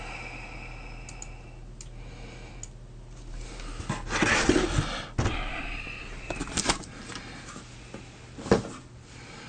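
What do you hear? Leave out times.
Cardboard box being opened by hand, its flaps scraping and rustling, with a few knocks as a mini football helmet in a plastic display case is handled and set down.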